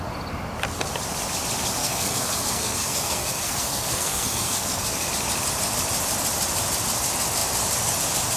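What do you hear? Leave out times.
Outdoor ambience: a steady low rumble of distant road traffic.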